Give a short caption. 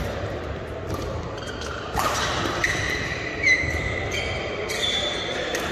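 Badminton rally: sharp racket strikes on the shuttlecock at irregular intervals, mixed with shoes squeaking on the court, echoing in a large sports hall.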